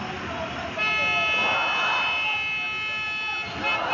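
A vehicle horn held in one long steady blast of nearly three seconds, starting about a second in, over the chatter of a crowd at a busy road junction.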